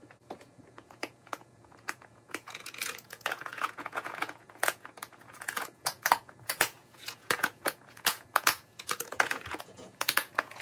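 Plastic meal-prep containers being shut: lids set down and snap-lock clips pressed closed, a long run of irregular sharp clicks and clacks that grows denser about two and a half seconds in.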